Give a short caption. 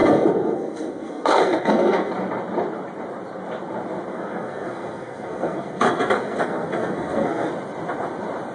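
Candlepin bowling alley din.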